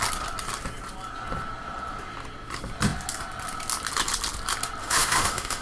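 Foil trading-card pack being torn open and its wrapper crinkling, as short sharp crackles and rustles. The loudest crackles come right at the start, about two and a half seconds in, and around four and a half seconds in.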